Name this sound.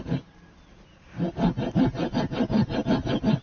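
wood scraping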